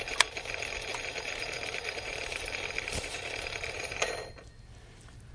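McCulloch Eager Beaver Super two-stroke chainsaw (2.3 cubic inches, about 38 cc) idling steadily with its bar and chain off, with a sharp click less than half a second in. The engine is shut off about four and a half seconds in.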